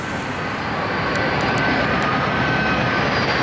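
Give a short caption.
Jet airliner's engines on the runway.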